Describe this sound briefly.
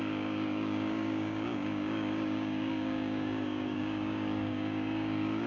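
Small 35 cc four-stroke engine of a motorized mountain bike running at a steady speed.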